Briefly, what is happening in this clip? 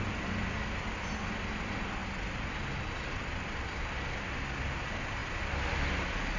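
Steady low rumble of running motor vehicles, with a constant hiss over it.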